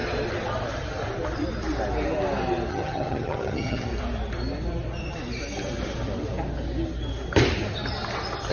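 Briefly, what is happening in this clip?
Table tennis rallies: the ball clicking off paddles and the table.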